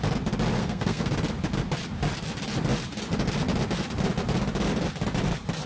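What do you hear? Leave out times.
Kerala vedikkettu fireworks: a dense, unbroken barrage of firecracker and shell bursts, the bangs so close together that they run into one continuous loud crackle.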